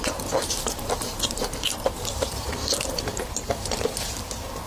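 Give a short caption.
Shell of a raw red devil shrimp cracking and peeling in gloved hands: a run of small clicks and crackles.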